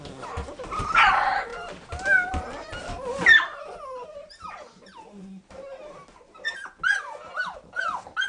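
Nine-week-old puppies whining and yelping as they play-fight, with scuffling in between. Near the end comes a quick run of short, falling yelps.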